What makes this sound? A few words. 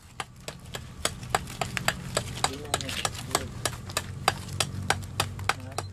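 tapping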